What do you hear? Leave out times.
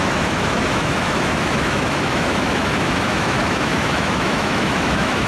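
Fast-flowing river rushing through white-water rapids: a steady, even rush of water with no breaks.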